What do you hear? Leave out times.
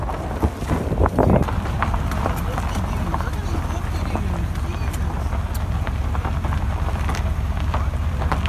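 A truck driving slowly in four-wheel drive over a rough, rocky dirt track, heard from inside: a steady low engine and road rumble with scattered knocks and rattles from the bumps.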